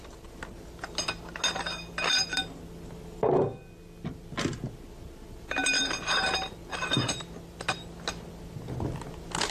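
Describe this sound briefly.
Metal clicks, clinks and knocks from a German MG 34 machine gun being worked through its quick barrel change by hand: parts latching and the steel barrel sliding and ringing against the receiver.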